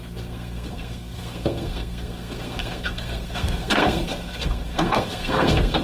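Wooden door handled and opened: a few sharp clicks and knocks from the latch and door, bunched together starting about three and a half seconds in, over a faint room background.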